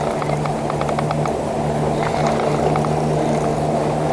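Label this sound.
fishing reel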